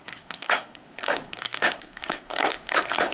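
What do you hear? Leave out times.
Crinkly plastic snack-bar wrapper, stuffed to make a homemade squishy, crackling as it is squeezed in the hands: a "cracky" squishy.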